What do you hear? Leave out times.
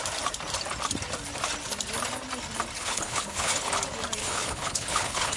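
Horse's hooves clip-clopping steadily on an asphalt road as it pulls a cart.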